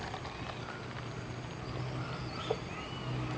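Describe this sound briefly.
Radler beer poured from an aluminium can into a plastic cup, fizzing and crackling.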